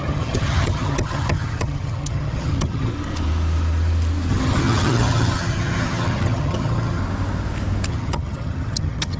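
A road vehicle passing close by, its low engine and tyre rumble swelling from about two and a half seconds in and fading away near the end. Throughout there are sharp, repeated clicks of a large knife scraping the scales off a tilapia on a wooden chopping block.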